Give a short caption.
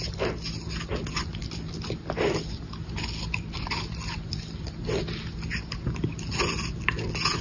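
A puppy biting and chewing a piece of raw apple.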